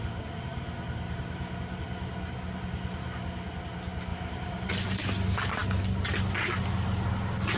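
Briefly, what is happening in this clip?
A steady low hum under scattered clicks, knocks and rustles of handling as a large crappie is held up and turned.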